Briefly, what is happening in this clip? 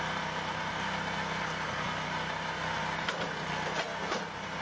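Small petrol engine of a log splitter running steadily.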